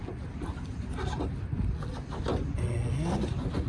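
A sharp click about two and a half seconds in as the hood of a BMW X5 is unlatched and opened, over a steady low rumble.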